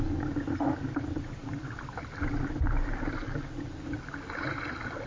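Kayak paddling: the paddle dips and water sloshes against the plastic hull, with small knocks and one low thump about three seconds in.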